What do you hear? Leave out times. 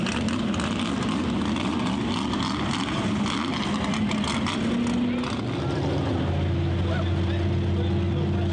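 Mud truck engines running unevenly amid crowd voices.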